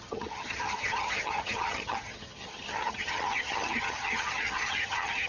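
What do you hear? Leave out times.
Liquid poured into a wooden bowl of spices.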